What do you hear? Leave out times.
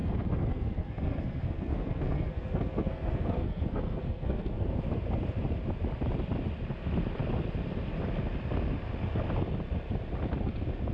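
Heavy wind buffeting on the microphone of a moving motorcycle, with the engine running underneath.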